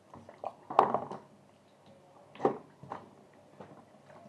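Kitchen handling noises from a plastic bag and container at a sink while raw chicken is moved: a sharp knock about a second in, the loudest, another knock a little past halfway, and smaller taps and rustles between.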